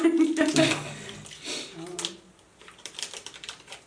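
Plastic chocolate-bar wrapper crinkling in a string of small irregular crackles as it is opened, with a person's voice laughing and humming in the first two seconds.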